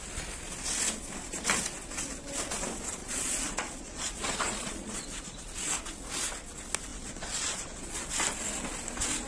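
Paper being handled and drawn on with felt-tip sketch pens: faint, irregular rustling and scratching.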